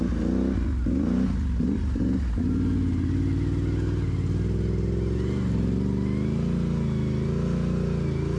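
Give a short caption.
Can-Am Renegade 1000 ATV's V-twin engine under way.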